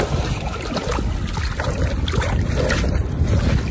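Water splashing and dripping as a cast net is hauled in by its rope and lifted out of shallow water, with irregular small splashes and wind rumbling on the microphone.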